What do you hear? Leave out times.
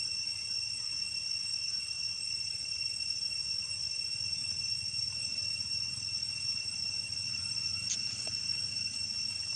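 A steady high whine at two pitches, unchanged throughout, over a low rumble.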